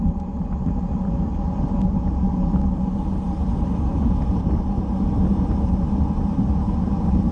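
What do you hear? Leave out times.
Wind rushing over a bike-mounted camera's microphone and road-bike tyres rolling on asphalt at speed: a steady low rumble with a faint steady hum.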